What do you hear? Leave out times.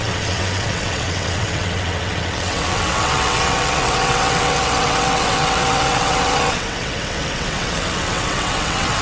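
Engine running steadily.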